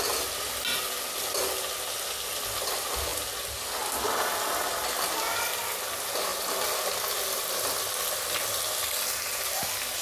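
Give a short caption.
Chopped vegetables scraped off a steel plate with a metal spatula and dropped into sizzling oil and tomato masala in a pressure cooker.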